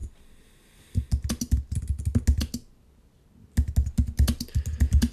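Computer keyboard typing: two quick runs of keystrokes separated by a pause of about a second.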